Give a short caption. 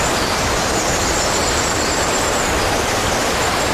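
Steady rushing of a waterfall cascading down a rocky mountain stream, an even, unbroken roar of white water. A faint, thin high tone comes and goes above it.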